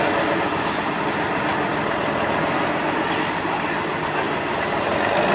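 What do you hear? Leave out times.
Tatra 813 8x8 trial truck's diesel engine working under load as the truck crawls through sand, with several short bursts of air hiss.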